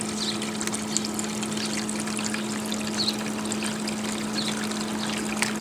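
Water trickling steadily over a low, even hum: the cooling water circulating through the distillation condenser and running back into a plastic barrel reservoir.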